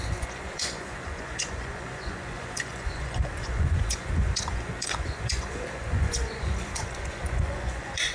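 Close-miked eating of soft Indian mango flesh: wet chewing and lip smacks, with irregular sharp mouth clicks about once a second.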